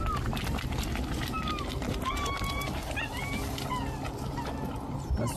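Birds calling in many short, scattered chirps and peeps over a steady low rumble, with occasional clicks.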